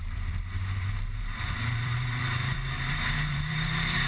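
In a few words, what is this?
car engine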